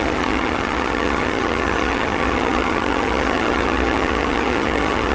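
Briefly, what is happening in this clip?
A steady mechanical hum over a faint hiss, unchanging throughout.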